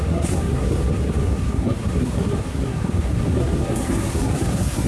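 Loud, uneven low rumble of moving air buffeting the microphone, with a faint steady tone above it.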